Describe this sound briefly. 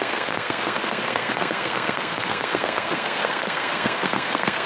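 Heavy rain falling steadily on a tent's fabric shell, a dense, even hiss of drops with no break.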